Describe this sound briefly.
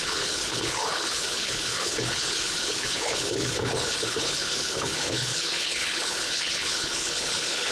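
Kitchen faucet running steadily into a plastic colander as pickled cabbage strips are rinsed and rubbed by hand.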